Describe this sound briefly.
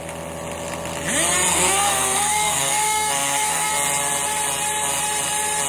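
Two-stroke chainsaw cutting tree limbs.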